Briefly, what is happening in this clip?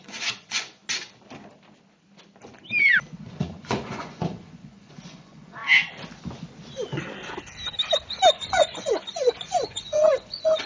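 Young animals crying: a few separate short cries.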